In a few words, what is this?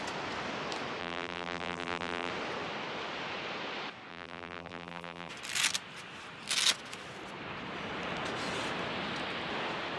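ocean waves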